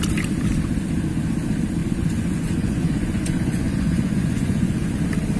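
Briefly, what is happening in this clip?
A steady low hum, like an engine running.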